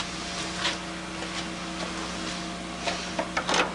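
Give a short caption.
Steady electrical hum and tape hiss.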